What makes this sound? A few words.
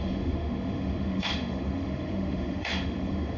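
metronome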